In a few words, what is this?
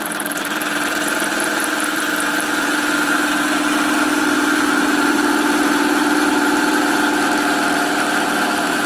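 CNC router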